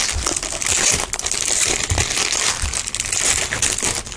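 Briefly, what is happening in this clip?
Trading-card pack wrappers being torn open and crinkled by hand, in irregular rustling bursts that come and go throughout, with cards shuffled between them.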